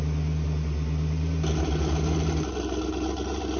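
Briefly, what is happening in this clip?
Turbocharged LS V8 in a Fox-body Mustang idling steadily just after a cold start, with a deep, even drone.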